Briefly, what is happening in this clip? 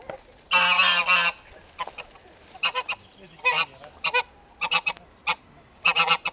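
Domestic goose honking.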